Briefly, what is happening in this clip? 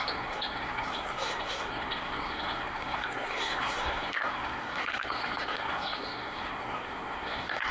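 Wild birds singing short warbling phrases.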